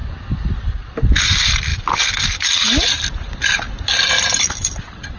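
Small plastic building pieces rattling and scraping against a metal tin as they are tipped and pushed out, in several clattering bursts.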